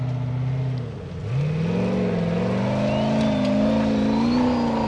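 Formula offroad buggy's engine holding steady revs, easing off briefly about half a second in, then revving up sharply and staying at high revs with a wavering pitch under full throttle.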